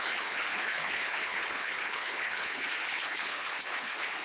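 Theatre audience applauding steadily, a dense even clapping that starts to break into separate claps near the end.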